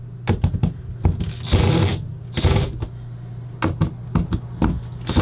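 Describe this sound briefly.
Cordless impact driver run in repeated short bursts, driving screws through a toilet flange into the RV's floor, snugging them down a little at a time.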